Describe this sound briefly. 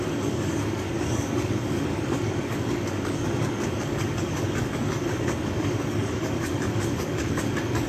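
Steady low hum of room noise, such as air conditioning.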